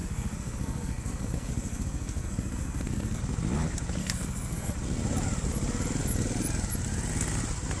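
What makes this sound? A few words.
motorcycle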